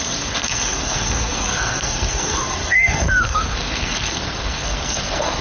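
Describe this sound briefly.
Rural daytime ambience.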